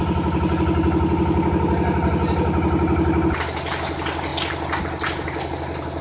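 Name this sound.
engine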